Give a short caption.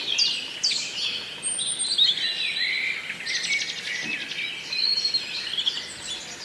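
Black kite calling: shrill, whinnying calls made of high whistled notes and rapid trills, repeated again and again.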